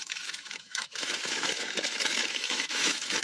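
Packaging wrap crinkling and tearing as it is pulled open by hand, with a few sharper rips and rustles along the way.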